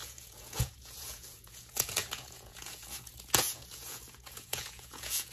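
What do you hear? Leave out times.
A plastic Priority Mail poly mailer being cut into with a small folding knife and torn open by hand: crinkling and tearing plastic with scattered sharp clicks and taps.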